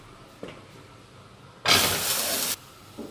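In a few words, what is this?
pouring water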